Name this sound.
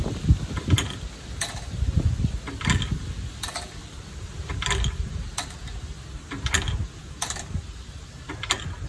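bamboo sculpture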